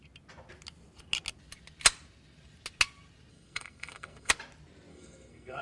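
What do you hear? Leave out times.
Pistol cartridges being handled and pressed into a magazine: a series of small, sharp metallic clicks and rattles, irregularly spaced.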